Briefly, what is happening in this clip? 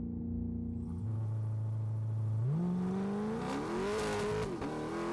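C8 Corvette V8 through a Paragon Performance titanium cat-back exhaust, accelerating hard and climbing in pitch in several steps as it shifts up through the gears.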